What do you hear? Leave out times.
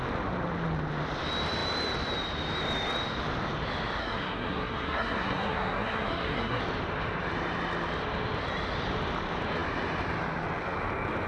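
Radio-controlled model Cessna 350's motor and propeller running, heard from a camera mounted on its wing, under heavy rushing wind noise. A low hum and a high whine shift up and down in pitch several times.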